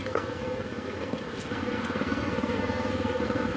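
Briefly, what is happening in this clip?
Hand-turned stone wet grinder working soaked raw rice into batter.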